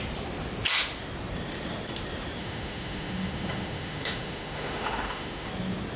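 Scattered sharp clicks and taps of a screwdriver and fingers on a laptop's plastic bottom cover while its screws are being worked, the loudest about half a second in.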